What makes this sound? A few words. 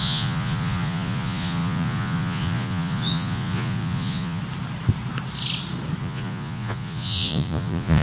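bird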